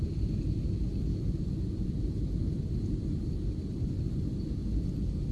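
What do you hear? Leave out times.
Jet airliner cabin noise during the climb: a steady low rumble of the engines and rushing air, with a faint high whine.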